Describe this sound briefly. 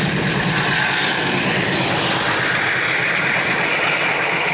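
WDM-3 diesel-electric locomotive with an ALCo V16 engine passing at speed.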